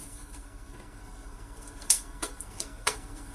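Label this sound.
handling noise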